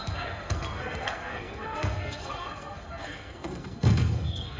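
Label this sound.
dodgeball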